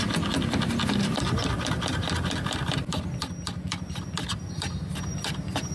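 Large kitchen knife chopping vegetables on a wooden board: a fast, even run of sharp taps, about five or six a second, slowing and growing softer about halfway through, over a steady low hum.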